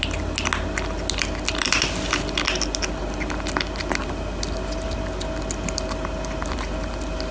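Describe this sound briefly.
A tabby cat eating close up: irregular crunches and wet chewing as it works through dry kibble mixed with wet food.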